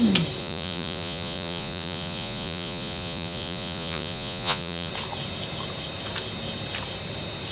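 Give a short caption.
Steady chirping of crickets, with scattered soft clicks and smacks of chewing.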